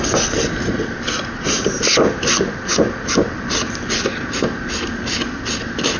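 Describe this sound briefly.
Small foam ink dauber rubbed and dabbed along the edge of a sheet of patterned cardstock to ink its edges.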